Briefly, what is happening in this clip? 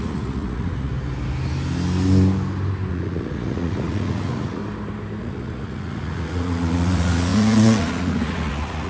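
Cars accelerating hard past one after another, each engine note climbing in pitch as it pulls through the revs.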